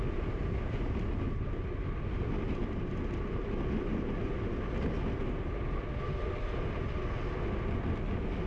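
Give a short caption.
Steady wind buffeting on an action camera's microphone as a bicycle rolls fast downhill on asphalt, a continuous low rumble with tyre noise.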